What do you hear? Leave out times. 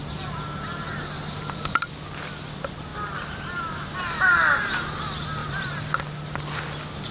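Crows cawing in repeated runs of short calls that sound like laughter, over a steady low hum.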